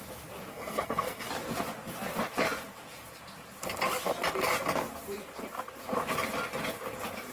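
Cardboard box and packaging being handled: rustling and scraping with scattered knocks, the loudest a single sharp knock a little past halfway.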